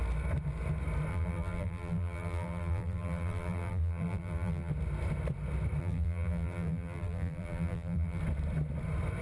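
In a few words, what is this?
outboard motor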